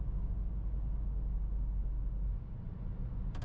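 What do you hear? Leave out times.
Mercedes-Benz Atego truck's diesel engine and road noise heard from inside the cab while driving: a steady low rumble, with a few short sharp clicks late on.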